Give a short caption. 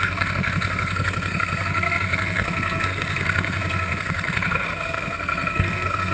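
ATV engine idling steadily, a constant low hum with a few steady higher tones.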